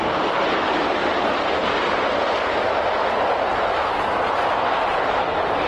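Jet airliner engines running loud and steady: a broad rushing noise with no clear pitch.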